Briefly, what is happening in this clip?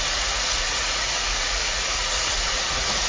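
Mandazi dough frying in a pot of hot oil, a steady sizzle.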